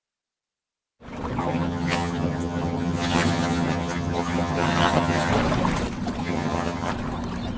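Water lapping and splashing with small trickling crackles over a low steady hum, starting suddenly about a second in.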